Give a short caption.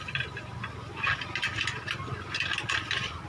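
Metallic clinking and rattling of wire snare loops on a wooden trap board as they are handled and set.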